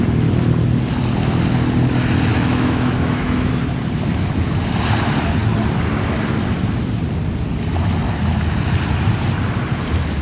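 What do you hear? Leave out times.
Fast ferry Batam Fast 12 (Asean Raider 1) running at speed: a steady low engine drone whose tone swells and bends as the ferry passes, mixed with wind gusting on the microphone and the wash of waves.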